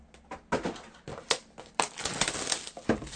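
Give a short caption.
Foil-wrapped trading-card packs and cardboard hobby boxes being handled: irregular crinkling of pack wrappers mixed with taps and scrapes of cardboard.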